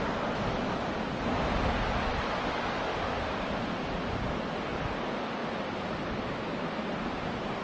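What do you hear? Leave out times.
Swift mountain river rushing over a stony bed, a steady rush of water.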